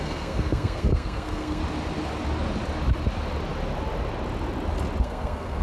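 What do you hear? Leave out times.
A bicycle rolling over city paving: a steady low rumble of the ride with the rattle of the bike and its front basket, and a few sharp knocks.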